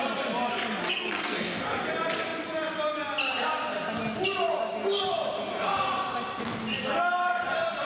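A basketball bouncing on a gym floor during play, the sharp bounces echoing in a large sports hall, with the shouting voices of players and spectators throughout.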